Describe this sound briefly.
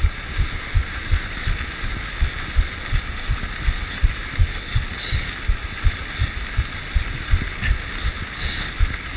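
Mountain bike riding over a snow-covered trail, picked up by a rider-mounted action camera.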